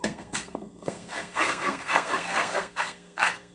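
Silicone spatula stirring and scraping through flour, egg and water in a mixing bowl: rough scraping strokes, a few short ones near the start and end and a dense run through the middle.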